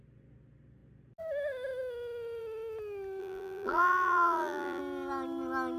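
Two cats yowling at each other face to face: long, drawn-out wails that slowly fall in pitch. The first starts about a second in, and a louder wail joins about three and a half seconds in; the two overlap to the end.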